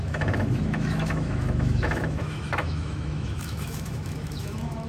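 A motor vehicle's engine running with a steady low hum, with short crackles of plastic packaging being handled over it.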